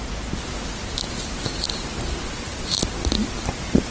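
A few faint, separate taps and clicks of a stylus on a tablet's glass screen, the clearest about a second in and about three seconds in, over quiet room tone.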